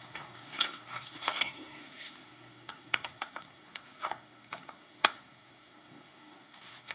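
Small metal objects being handled on a work surface: a scattered run of light clicks and clinks, brightest and ringing a little about one and a half seconds in, with one sharp click about five seconds in.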